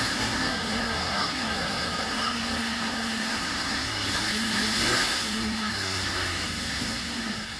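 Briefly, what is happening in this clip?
ATV engine running under varying throttle on a muddy trail, its pitch rising and falling, with occasional knocks.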